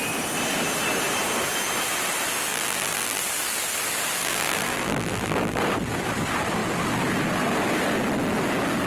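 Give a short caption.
An F-35B's jet engine whines steadily at low power on deck, with several high tones.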